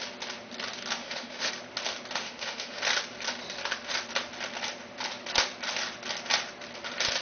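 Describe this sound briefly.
A 3x3 Rubik's cube being scrambled by hand: a fast, irregular clatter of plastic clicks as the layers are turned.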